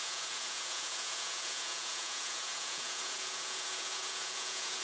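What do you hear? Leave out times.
Milling machine running.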